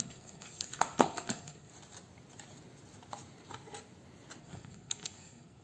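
Thin plastic clamshell pack of wax melts clicking and crackling as it is handled and opened by hand: a cluster of clicks about half a second in, then scattered single clicks.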